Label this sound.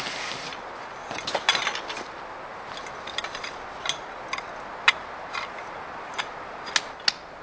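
tent pole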